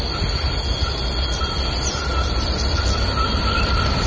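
Low rumble of an approaching diesel-hauled passenger train, still out of sight round the bend, growing steadily louder, with a faint thin whine above it from about half a second in.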